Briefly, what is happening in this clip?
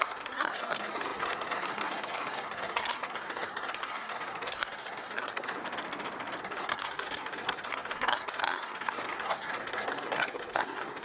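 A 16mm-scale live-steam De Winton quarry locomotive running along its track. It makes a steady hissing noise, with scattered clicks and rattles from the wheels and wagon.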